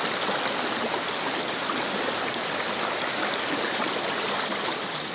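A fast, shallow river rushing over rocks, heard right at the water's surface: a steady rush of water with small splashes crackling through it.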